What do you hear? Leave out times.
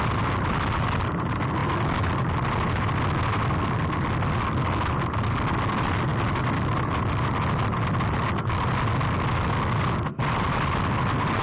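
Steady, loud rushing noise of a mountain bike descending a dirt forest track: wind buffeting the microphone over the rumble of tyres on the loose surface.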